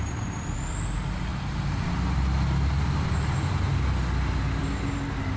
Parque La Castellana, Av., Medellín, Antioquia, Colombia - Ambiente Parque la Castellana
Ambiente grabado en rodaje de cortometraje Aviones de Papel. Locación: parque la castellana.
Sonido tónico: vehículos transitando, aves cantando.
Señal sonora: voces.
Equipo: Luis Miguel Cartagena Blandón, María Alejandra Flórez Espinosa, Maria Alejandra Giraldo Pareja, Santiago Madera Villegas, Mariantonia Mejía Restrepo.
Valle de Aburrá, Antioquia, Colombia, 3 October, 09:05